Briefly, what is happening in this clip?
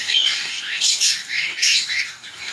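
Caged birds chirping and chattering: a busy, unbroken run of short, high calls.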